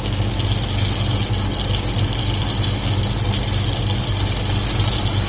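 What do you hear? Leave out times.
Thick masala simmering in a frying pan over a gas flame: a steady sizzling hiss over a low hum.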